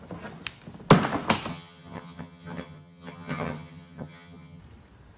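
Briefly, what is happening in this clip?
Footsteps and knocks on a hardwood floor.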